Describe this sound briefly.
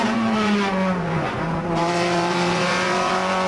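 A stock Honda Civic EG6's four-cylinder engine, heard from inside the cabin, revving hard at full throttle.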